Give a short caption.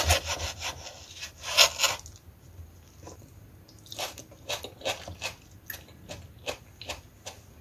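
Large kitchen knife slicing through a tomato on a wooden cutting board.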